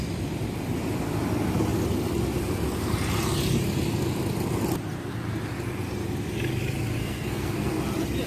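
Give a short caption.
Road traffic: car and motorcycle engines running and passing as a steady low rumble.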